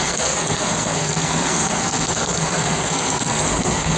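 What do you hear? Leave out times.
Steady sizzling and bubbling of koi fish parcels wrapped in bottle gourd leaves, cooking in oil and gravy in a pan.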